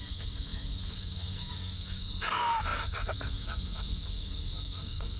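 Steady high-pitched insect buzz of a summer park, with wind rumbling on the microphone. About two and a half seconds in comes a short, loud cry that falls in pitch.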